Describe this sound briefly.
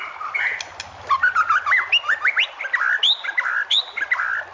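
White-rumped shama singing.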